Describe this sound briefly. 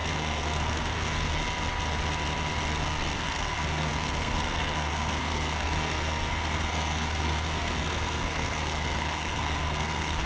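A small plane's motor running steadily, recorded by a camera on board.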